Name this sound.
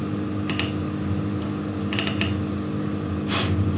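computer keyboard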